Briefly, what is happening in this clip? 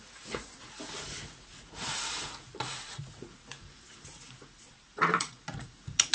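Small metal parts of a Necchi Supernova sewing machine's handwheel assembly being handled and fitted by hand: scattered clicks and knocks against the tabletop and the machine.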